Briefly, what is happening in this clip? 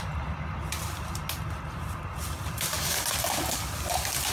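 Rustling and crackling as a person moves through brush around a wrapped log.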